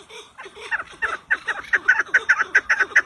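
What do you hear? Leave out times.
Female chukar partridge calling.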